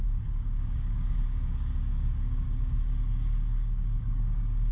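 Truck engine running steadily under way, with a heavy low rumble of engine and road.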